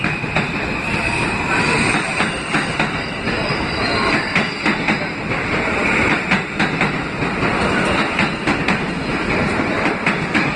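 Kawasaki R160 New York subway train rolling past close by, its steel wheels clacking irregularly over the rail joints. A steady high squeal runs underneath and grows stronger in the second half.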